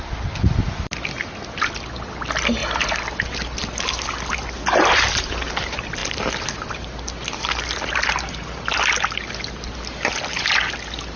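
Hands digging through mud and shallow water, feeling for pearl clams: a string of short wet splashes and sloshes, the loudest about five seconds in, over a low steady rumble.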